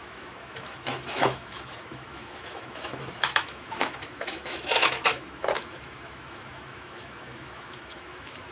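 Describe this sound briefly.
A cardboard laptop box being opened and unpacked by hand: scattered taps, knocks and scrapes of the cardboard lid, flaps and foam inserts, with a denser patch of plastic-bag crinkling later on.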